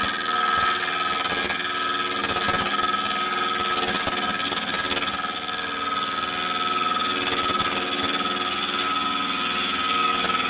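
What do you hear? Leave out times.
Lathe gouge cutting a spinning wooden bowl blank.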